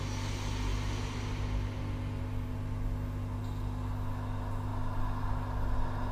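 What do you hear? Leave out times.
Dark ambient soundtrack drone.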